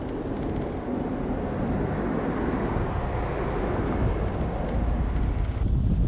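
Car driving along a road: steady tyre and road noise mixed with wind on the microphone, growing gradually louder, then turning deeper about five and a half seconds in.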